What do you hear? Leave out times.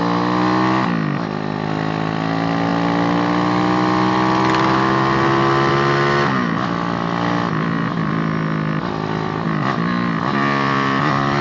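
Motorcycle with an SND ZS190 (Daytona Anima replica) single-cylinder four-stroke engine, under way and accelerating through its five-speed gearbox. The engine note climbs steadily in each gear and drops sharply at each shift, several times, and later eases and picks up again with the throttle.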